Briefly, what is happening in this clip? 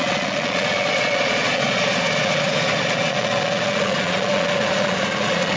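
Two-cylinder 954 cc, 22 hp diesel engine of a rubber-tracked mini crawler tractor running steadily under load, driving a Zanon TML 115 flail mower through tall grass and brush. The mower adds a continuous chopping noise over the engine's steady note.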